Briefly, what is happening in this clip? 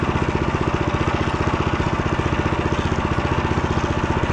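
Motor Sich walk-behind tractor's engine running steadily at an even speed while driving.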